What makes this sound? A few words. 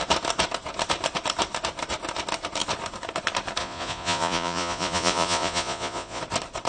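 pencil rubbing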